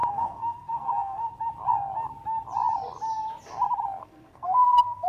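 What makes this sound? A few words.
zebra dove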